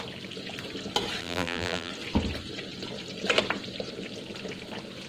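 Rendang, beef in coconut milk simmered for over an hour, sizzling and bubbling in a wok while a wooden spatula stirs it, with a few short knocks and scrapes of the spatula against the pan.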